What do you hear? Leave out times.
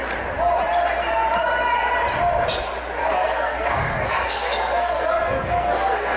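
A basketball being dribbled on a gym floor, single bounces scattered through, under a steady murmur of crowd voices in a large gym.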